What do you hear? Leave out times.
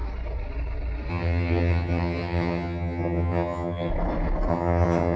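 Motorcycle riding in traffic, its engine and road noise running steadily.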